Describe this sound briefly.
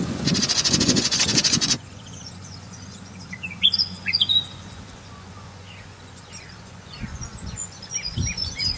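Willie wagtail singing.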